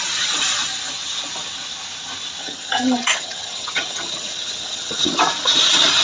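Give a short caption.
Spice paste sizzling in a wok on a gas stove.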